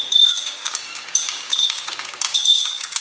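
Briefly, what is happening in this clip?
Clams clattering and clinking against each other and a metal bowl as they are tipped into a clay pot and shifted by hand: many quick clicks with an occasional ringing clink.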